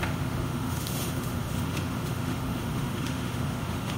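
A person chewing fried oysters close to the microphone, with faint, scattered mouth clicks and crackles over a low steady hum.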